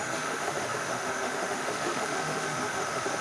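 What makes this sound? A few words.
lathe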